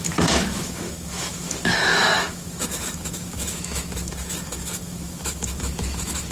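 Colored pencil writing on sketchbook paper: faint, quick scratchy strokes, with a sharp click just after the start and a brief louder stroke about one and a half seconds in.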